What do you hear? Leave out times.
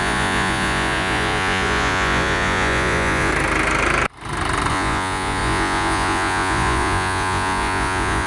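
Massey Ferguson 285 tractor engine running steadily as the tractor is driven.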